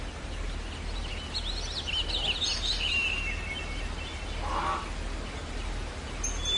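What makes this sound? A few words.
duck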